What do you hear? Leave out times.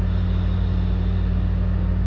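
Steady rumble and low hum inside a commuter rail coach.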